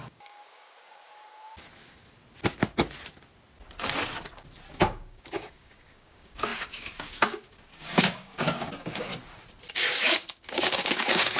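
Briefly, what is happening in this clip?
Close-up handling of plastic bottles and packaging: crinkling and rustling plastic with sharp clicks and knocks of plastic bottles and snap caps, and bubble wrap rustling in a cardboard box.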